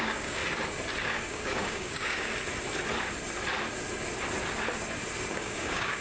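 Chocolate-coated rice Chex cereal being stirred and folded in a plastic bowl: dry rustling and scraping in repeated strokes, over a steady high hiss.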